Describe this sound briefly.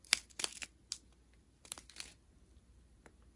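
Plastic zip bags of diamond-painting drills being handled and slid along: a scattering of short, sharp crinkles and clicks with faint rustling between them.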